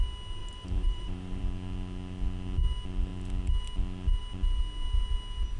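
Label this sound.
hum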